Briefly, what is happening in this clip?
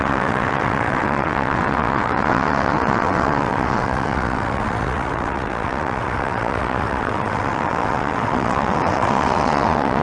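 Road traffic on a busy city street.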